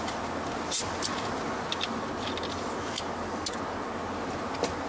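Inside a car rolling slowly: steady low tyre and cabin noise, with several sharp clicks or ticks scattered through it, the loudest a little over half a second in.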